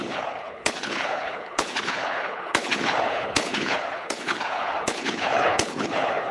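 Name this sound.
rifle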